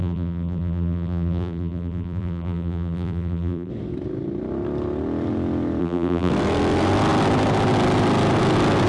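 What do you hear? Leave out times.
Harley-Davidson V-twin motorcycle engines: bikes pulling past at moderate revs.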